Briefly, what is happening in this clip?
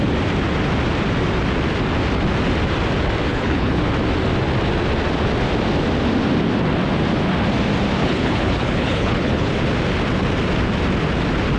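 Heavy wind rushing over the microphone at track speed, over the Aprilia RS660's parallel-twin engine.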